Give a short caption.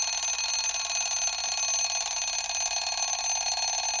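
Mechanical alarm clock bell ringing continuously, a high metallic ringing with no pauses.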